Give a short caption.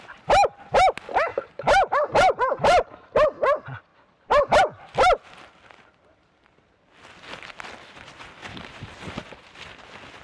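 Bear dog baying close to the microphone.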